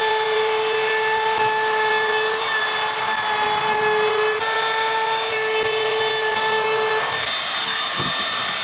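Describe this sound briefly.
Power tool motor running at a steady speed with a strong whine.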